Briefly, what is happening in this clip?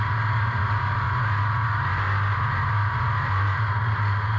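360 sprint car's methanol-burning V8 engine running hard at racing speed, heard from the cockpit, steady with slight dips in level a few times through the laps.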